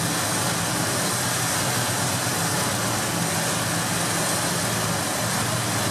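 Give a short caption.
Ford 351M V8 idling after a carburettor rebuild, with a slight surge.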